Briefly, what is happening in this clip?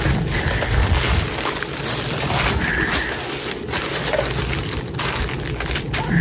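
Plastic packaging bags and bubble wrap crinkling and rustling in uneven bursts as a parcel is unwrapped.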